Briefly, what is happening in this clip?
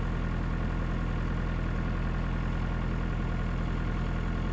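Diesel engine of a Thermo King SLX-200 trailer refrigeration unit running steadily at idle just after starting.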